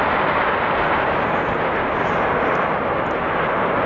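Volcanic eruption: a steady, loud roar from an ash column jetting out of a crater, with a continuous low rumble underneath.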